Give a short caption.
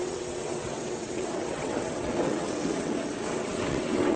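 Water hose spraying a sea strainer's basket clean, the steady hiss of the spray splashing into the water below. Under it runs a steady mechanical hum that slowly falls in pitch.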